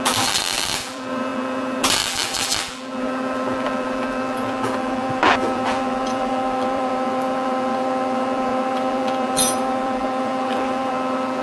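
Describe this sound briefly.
Electric arc welding on a broken alternator bracket clamped in a vise.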